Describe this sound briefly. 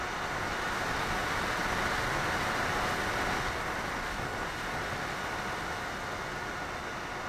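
Wild Hawk radio-controlled model airplane in flight, heard through its onboard camera: steady rushing airflow over the microphone with the motor's whine.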